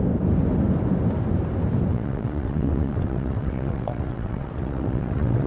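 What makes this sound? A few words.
thunder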